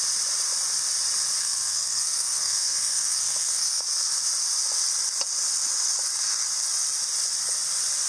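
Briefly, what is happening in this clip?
Potato cubes sizzling in hot oil and masala in a kadai.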